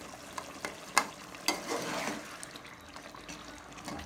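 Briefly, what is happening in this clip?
Metal spoon stirring a chicken and tomato masala in an aluminium pressure-cooker pot, scraping and clinking against the pot several times, over the steady sizzle of the masala cooking on the heat.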